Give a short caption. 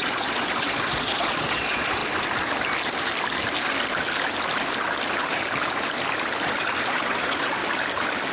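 Stream of water flowing steadily: an even, continuous wash of running water with fine trickling splashes and little low rumble.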